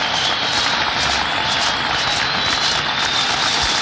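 A large crowd applauding: steady, dense clapping.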